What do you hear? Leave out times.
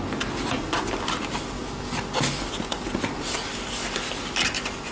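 Cardboard packaging handled by hand: a box's inner tray sliding out and its flaps being folded open, with irregular clicks, scrapes and rustles of card and paper.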